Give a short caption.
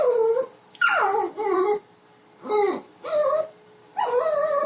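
Dachshund puppy 'talking': about nine short whining, grumbling calls in a row, each bending up and down in pitch, as it begs for a bone.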